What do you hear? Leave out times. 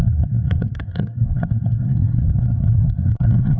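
Steady low rumble of wind and trail vibration on a mountain bike's action camera while riding a dirt forest track at speed.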